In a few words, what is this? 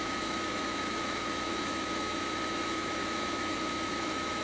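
toy motor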